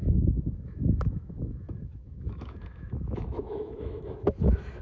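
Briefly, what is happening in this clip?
Wind buffeting a phone microphone in uneven gusts.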